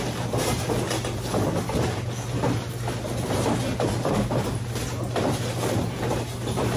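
Sparring in a boxing ring: gloved punches landing and bare feet shuffling and stepping on the canvas, making irregular thuds and slaps several times a second, over a steady low hum.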